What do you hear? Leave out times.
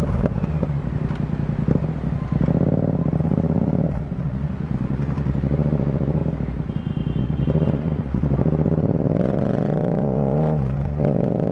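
Yamaha XSR700's 689 cc parallel-twin breathing through an Akrapovic carbon full-system exhaust with the dB killer removed, riding in traffic. The exhaust note climbs in pitch through each pull, drops at the gear changes and falls back when the throttle is eased, over and over.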